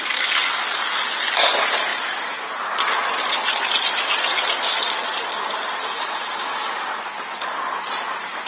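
Insects chirping in a steady, high-pitched pulsing trill over outdoor background hiss, with one sharp click about one and a half seconds in.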